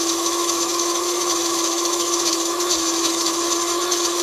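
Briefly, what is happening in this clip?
Small personal blender grinding peanuts in milk.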